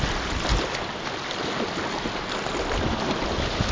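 Small sea waves washing over shoreline rocks, a steady splashing hiss of water.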